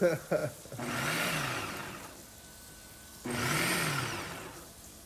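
Ninja countertop blender pulsing twice, its motor speeding up and then slowing each time. It is chopping a jar of hard avocado chunks and other guacamole ingredients that are not turning to mush.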